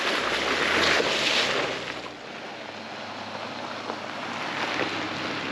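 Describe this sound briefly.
Jeep pickup splashing through a shallow creek crossing.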